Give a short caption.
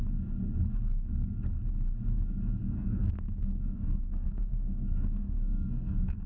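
Outboard motor running steadily at speed, with the rush of water and wind noise on the microphone.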